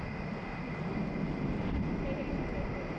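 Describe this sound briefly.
Wind buffeting a bicycle-mounted action camera's microphone while riding, with a low fluttering rumble and a faint steady high whine.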